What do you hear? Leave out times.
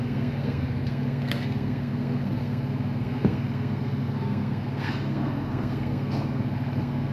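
Steady low hum, with a few faint clicks and taps from handling.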